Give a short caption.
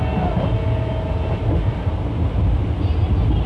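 Express passenger train running along the track, heard from an open coach doorway.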